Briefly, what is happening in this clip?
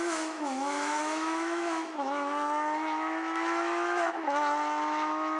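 Porsche 911 rally car's flat-six engine at full throttle, its pitch climbing through the gears with four quick dips at the upshifts as it pulls away.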